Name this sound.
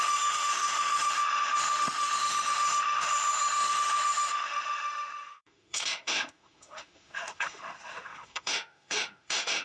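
bench grinder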